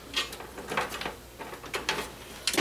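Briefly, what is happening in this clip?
Side panel of a desktop computer case being lowered onto the case and shifted into place.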